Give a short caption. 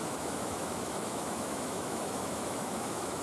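Steady rush of Otome Falls, a man-made waterfall fed by the Ōkawara irrigation channel, with water pouring down a rock face and splashing into the rocks below.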